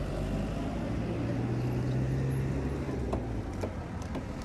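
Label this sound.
vehicle engine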